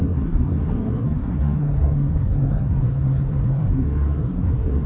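Honda Civic Type R FK8's turbocharged 2.0-litre four-cylinder engine running at a steady part-throttle cruise, heard from inside the cabin over tyre and road rumble. Its pitch sags slightly through the middle and rises again near the end.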